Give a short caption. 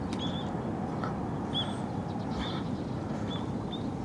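A small bird chirping faintly.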